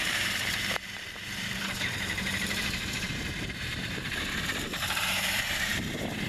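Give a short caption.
Small electric motor of a vintage Mattel Superstar toy race car whining as the car runs. Its wheels skip and rattle over loose grit on asphalt.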